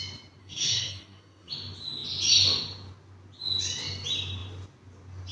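Male Spanish Timbrado canary in breeding condition singing: five short phrases of high, layered notes in quick succession with brief pauses between, the loudest phrase about two seconds in.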